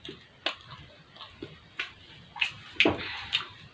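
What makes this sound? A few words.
handling noise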